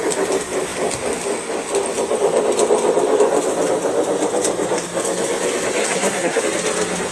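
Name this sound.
model train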